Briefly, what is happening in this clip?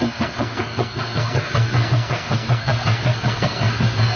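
A 2-8-2 Mikado steam locomotive working past with a rhythmic pulse of exhaust and running gear.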